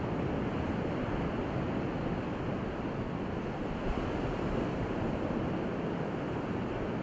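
Steady noise of surf from waves on the shore, an even rush with no pauses or distinct breakers.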